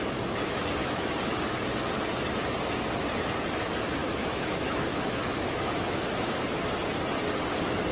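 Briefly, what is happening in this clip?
Steady downpour of rain falling on clay tile roofs and garden foliage, an even hiss that holds at one level throughout.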